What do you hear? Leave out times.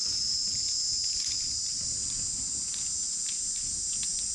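A steady, high-pitched insect chorus buzzes on without a break. Scattered close crackles and clicks sound through it, with one sharper knock late on.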